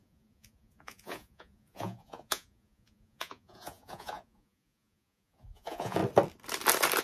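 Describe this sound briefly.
Paper and foil wrapping being crinkled and torn open by hand.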